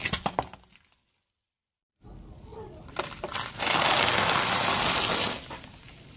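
A car tyre rolls onto a small orange plastic object, which cracks in a few sharp snaps. After a short gap, the tyre rolls over a pile of crunchy cereal puffs, crushing them in a loud, dense crunching that lasts about two seconds.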